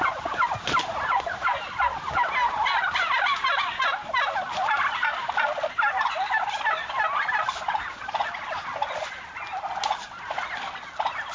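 A large flock of domestic white turkeys calling together: many short, overlapping calls from all sides without a break, with a few sharp clicks among them.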